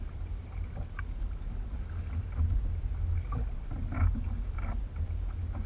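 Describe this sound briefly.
Kayak paddling on calm water: the blades dip and drip in short, irregular splashes, over a steady low rumble.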